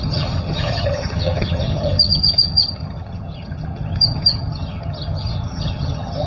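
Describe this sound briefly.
Birds at a feeder.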